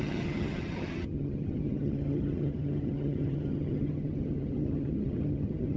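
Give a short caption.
Steady low rumble of an airliner heard from inside the cabin.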